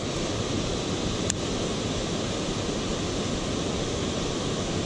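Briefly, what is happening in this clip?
Steady rush of flowing river water.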